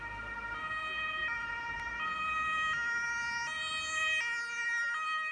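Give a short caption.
Ambulance's German two-tone siren (Martinshorn) sounding on an emergency run, its two notes alternating steadily.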